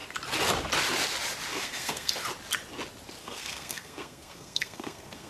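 Close-up chewing of a salsa-dipped tortilla chip: soft, irregular crunches and wet mouth clicks. They are busiest between about a half and two seconds in, then thin out to scattered small clicks.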